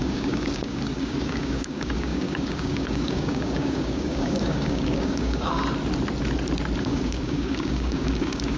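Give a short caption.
Heavy rain, with drops striking the action camera's housing as scattered sharp ticks over a steady low rumble.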